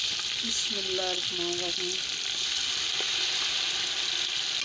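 Chicken pieces, browned onions and garlic-ginger sizzling steadily in hot oil in a pot, stirred with a metal spoon as ground tomato is mixed in. A single sharp knock near the end.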